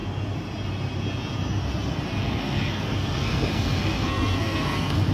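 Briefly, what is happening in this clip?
A steady outdoor roar, a deep rumble with a hiss above it, that grows slowly louder as the balcony is reached.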